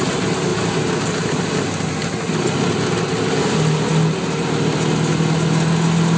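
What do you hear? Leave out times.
Vehicle engine running as it drives.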